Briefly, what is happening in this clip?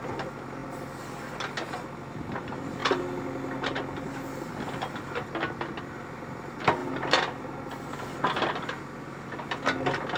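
JCB 3DX backhoe loader's diesel engine running steadily while the backhoe digs, with repeated sharp knocks and clunks from the bucket and arm.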